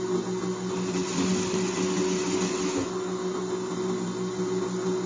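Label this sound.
sewing machine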